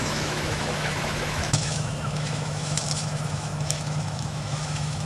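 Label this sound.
film projector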